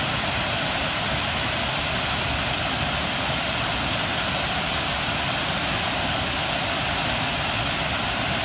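Water pouring over a stone weir into a pool: a steady, unbroken rush.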